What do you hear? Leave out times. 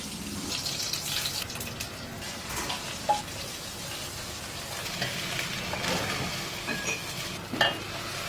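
Hot oil sizzling as food fries, with scattered clinks and scrapes of spoons, pots and lids.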